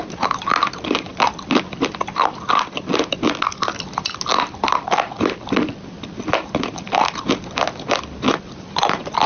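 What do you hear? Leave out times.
Dry clay being bitten and chewed.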